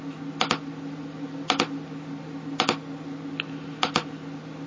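Computer mouse clicking: five pairs of sharp clicks about a second apart, over a faint steady hum.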